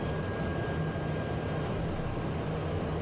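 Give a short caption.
Steady cockpit noise of a Cessna Citation jet in flight: a constant rush of airflow and engine hum.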